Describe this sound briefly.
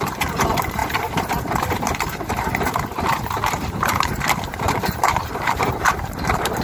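Clip-clop of the hooves of a pair of horses drawing a carriage along a dirt track, a steady run of hoof strikes over the rolling noise of the carriage.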